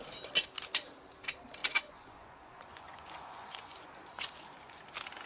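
Sharp clicks and clacks of hard parts on a cordless hammer drill as a stiff part is worked and twisted into position by hand, about half a dozen separate clicks.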